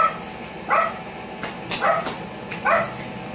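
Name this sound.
dog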